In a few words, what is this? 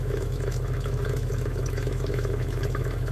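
liquid pouring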